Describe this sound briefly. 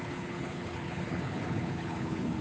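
An engine running steadily.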